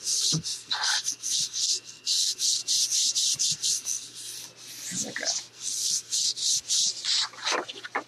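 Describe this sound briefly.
Hands rubbing and smoothing sheets of paper flat, pressing a taped overlap down.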